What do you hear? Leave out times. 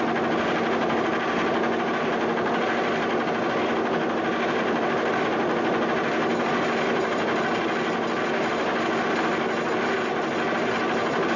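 Milling machine running, its face mill cutting cast-iron exhaust manifold castings.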